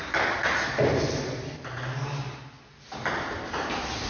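Table tennis ball clicking off rackets and the table during a doubles rally: a quick run of hits in the first second, a lull of about two seconds, then more hits.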